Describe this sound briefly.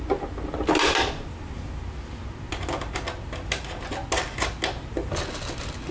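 Wooden frame parts and hardware being handled and fitted: scattered knocks, clicks and clatter of wood.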